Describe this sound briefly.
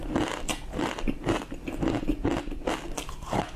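Close-miked mouth crunching and chewing of frozen matcha ice: a dense, steady run of sharp crunches as the ice is bitten and ground between the teeth.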